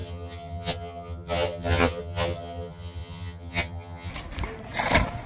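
Irregular sharp taps and knocks of hand tools, about seven in all, typical of a mason's trowel working cement.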